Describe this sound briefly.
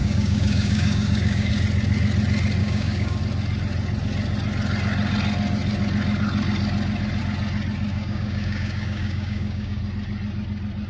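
Diesel freight train going by.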